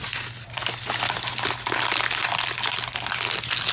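Shiny gift wrapping paper crinkling and rustling in small hands as a child unwraps a small package, in quick irregular crackles.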